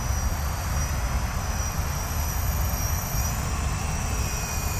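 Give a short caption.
Electric RC multirotor with a scale helicopter body hovering and manoeuvring overhead: a steady high whine from its motors and propellers that wavers slightly in pitch, over a low wind rumble on the microphone.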